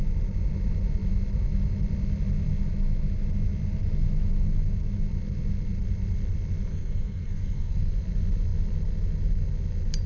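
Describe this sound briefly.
Steady low rumble of a car's engine and tyres on a snowy road, heard from inside the cabin while driving.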